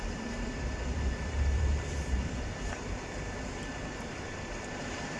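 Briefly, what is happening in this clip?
Steady urban background of passing traffic.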